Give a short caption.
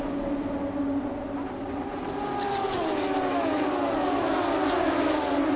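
Moto2 race bikes' Triumph 765 cc three-cylinder engines running hard at high revs.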